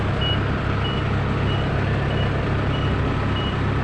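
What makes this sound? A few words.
combine harvester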